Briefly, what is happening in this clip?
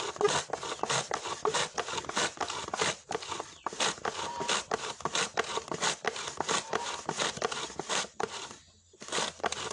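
Shallots being sliced on a wooden hand slicer: rapid, repeated scraping strokes across the blade.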